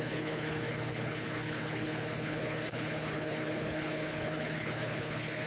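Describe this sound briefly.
A steady electrical hum with a light fan-like hiss, unchanging throughout, with a couple of faint ticks.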